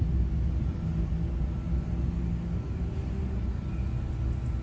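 Steady low rumble of a running vehicle engine, with a faint steady hum and no sudden events.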